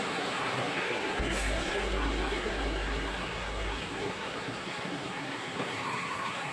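Mountain stream rushing and splashing over rocks, heard as a steady hiss of water. A low rumble joins it for a couple of seconds about one and a half seconds in.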